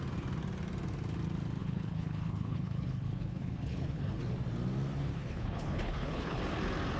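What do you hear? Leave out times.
Vehicle engine running steadily while driving along a road.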